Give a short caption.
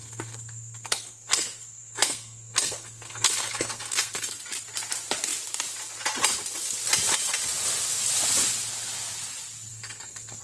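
Mechanical jerk-action palm harvesting sickle (egrek sentak) on a long pole hacking at an oil palm's frond bases and bunch stalk.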